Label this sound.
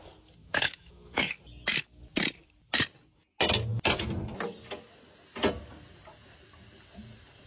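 water rushing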